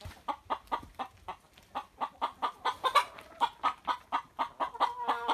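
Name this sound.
chicken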